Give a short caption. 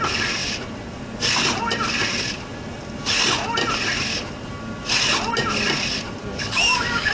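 Humanoid robot speaking through a small onboard speaker: about eight short voice phrases with pauses between them, thin and tinny.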